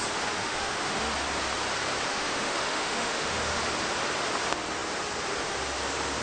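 Shallow river water rushing steadily over a rocky bed.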